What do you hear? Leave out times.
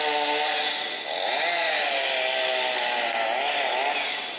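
A small engine running at a steady pitch.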